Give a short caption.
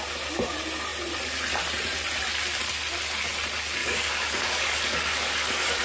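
Chicken leg pieces deep-frying in hot oil in a wok.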